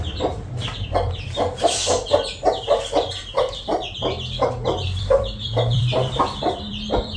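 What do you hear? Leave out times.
Chickens clucking, a quick run of many short calls.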